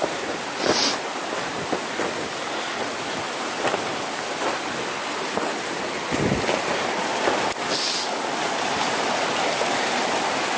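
Mountain brook rushing over rocks, a steady watery hiss that grows louder as it nears, with scattered crunching footsteps in snow and a couple of brief swishes.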